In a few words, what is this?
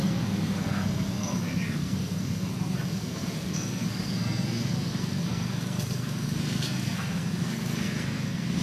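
vehicle engine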